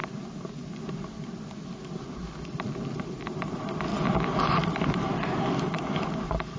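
Skis sliding and hissing through soft powder snow, with scattered small clicks and knocks from the gear, growing louder about four seconds in as the descent picks up.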